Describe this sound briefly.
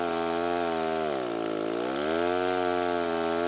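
Petrol two-stroke chainsaw cutting into a large tree trunk, the engine running at high revs with its pitch wavering under the load of the cut.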